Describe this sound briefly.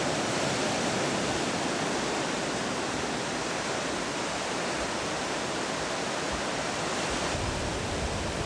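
Steady rushing noise of ocean surf and wind.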